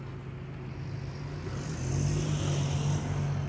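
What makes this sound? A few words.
bus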